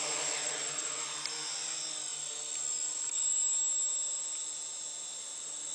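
Electric quadcopter lifting off from the grass and flying: a steady high whine from its motors and propellers, loudest at liftoff and easing off a little as it climbs away.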